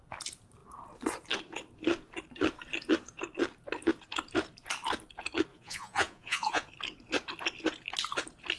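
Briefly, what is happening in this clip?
Close-miked eating.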